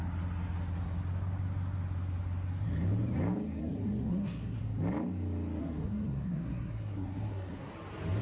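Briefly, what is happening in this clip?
Exhaust of a 2011 Ram 1500's 5.7-litre Hemi V8 through a Flowmaster 40 Series muffler with the factory resonators kept, idling steadily.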